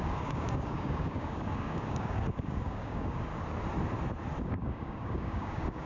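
Steady traffic noise from the car lanes alongside, mixed with wind rumbling on the chest-mounted camera's microphone as the bike rides along.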